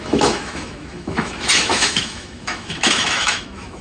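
Metal hospital bed frame with a wire spring deck being lowered from upright onto the floor. It gives three clanks with rattling, roughly a second and a half apart.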